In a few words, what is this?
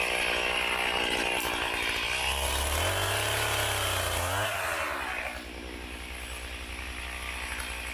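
chainsaw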